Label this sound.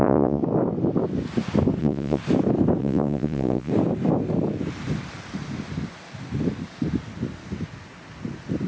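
wind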